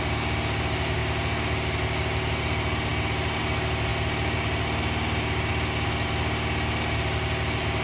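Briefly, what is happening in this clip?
Air-cooled VW Type 1 flat-four, built as a 2054 cc stroker, running steadily on an engine stand during its cam break-in run.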